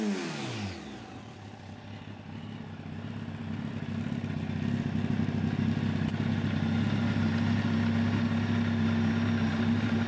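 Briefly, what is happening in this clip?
2005 Kawasaki ZX-10R's inline-four engine running through an aftermarket Arrow silencer.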